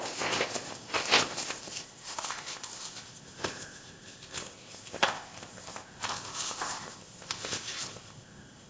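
Paper and plastic packaging being handled, crinkling and rustling in a run of uneven sharp crackles that stops about eight seconds in.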